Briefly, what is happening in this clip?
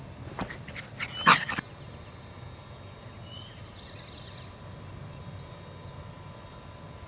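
Small dog barking.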